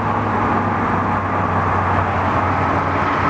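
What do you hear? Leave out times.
Steady roar of road traffic and idling vehicle engines.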